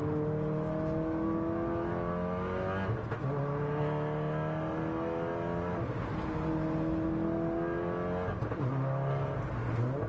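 Big-turbo, 500 bhp 2.0-litre turbocharged four-cylinder of a Golf R track car, heard inside the stripped cabin, pulling hard under acceleration. Its pitch climbs and drops back three times as it shifts up through the gears.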